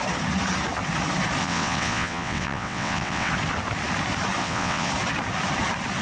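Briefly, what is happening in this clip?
Express train of LHB coaches running at speed: a steady rumble of wheels on the rails with rushing air.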